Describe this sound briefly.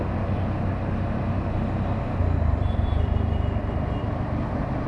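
A motorcycle engine running under way through busy city traffic, with steady road and wind noise and the hum of other vehicles; a horn toots now and then.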